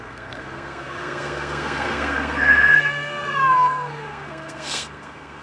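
Large, fluffy grey stray cat giving one long, drawn-out meow that swells and then falls in pitch at the end, loudest about two and a half to three and a half seconds in. A short, breathy burst of noise follows about a second later.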